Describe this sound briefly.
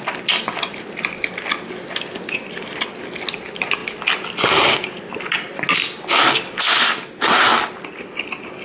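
A person blowing on and slurping ramen noodles off chopsticks.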